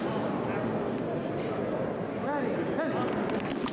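Chatter and scattered calls from a crowd in a large hall, with voices rising about two and a half seconds in. Near the end, a quick run of sharp clicks and knocks as two sabre fencers close and one lunges.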